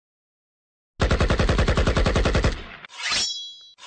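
A rapid burst of machine-gun fire, about a dozen shots a second, lasting about a second and a half. Near the end comes a short whoosh with a high, steady ringing tone.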